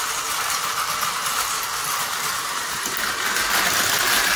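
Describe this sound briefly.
Two battery-powered Tomy Plarail toy trains, one of them the MSE Romance Car, running on plastic track. Their small motors and gears make a steady buzzing whir that starts suddenly as they are set off.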